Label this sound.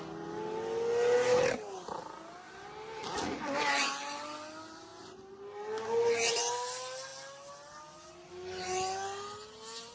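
sports car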